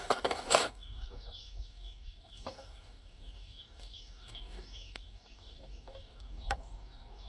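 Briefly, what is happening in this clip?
Birds chirping over and over with short falling calls, with scattered light metallic clicks from hand tools worked on a small tractor engine.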